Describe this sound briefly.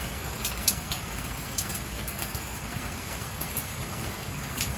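Steady rain falling at night, with frequent sharp drops ticking close by.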